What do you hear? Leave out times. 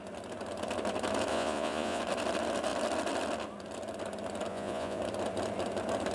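Pickup truck's engine at a truck pull, revved in bursts with two brief drops while hooked to the sled.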